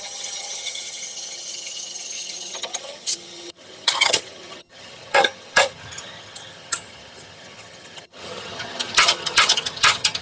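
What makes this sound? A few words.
kettle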